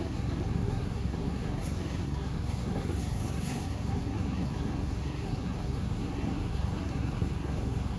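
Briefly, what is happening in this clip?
Semi-truck diesel engine idling steadily, a deep even drone, with a few faint high clicks.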